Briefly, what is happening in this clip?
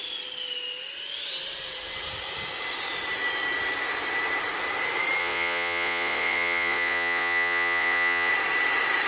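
Twin 120 mm electric ducted fans of a 1:9 scale F-35B RC jet whining at high power, a steady rushing noise with a high whine.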